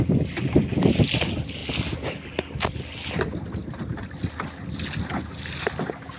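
Small motor fishing boat underway on choppy sea: water slapping and splashing irregularly against the hull, with wind buffeting the microphone.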